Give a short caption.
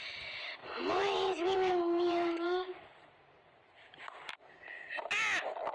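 A person's voice making wordless vocal sounds.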